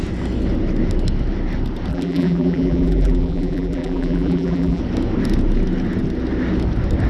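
Steady low rumble of wind buffeting the microphone on a boat at sea, with a few faint light ticks while a conventional fishing reel is cranked.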